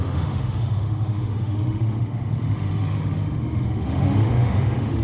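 Engines of a pack of old street-stock race cars running together as they circle the track, a steady low rumble that swells a little about four seconds in.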